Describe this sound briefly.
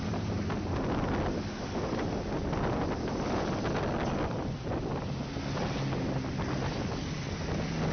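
Loud wind buffeting the microphone of a moving open-sided vehicle, over a steady engine drone and passing street traffic.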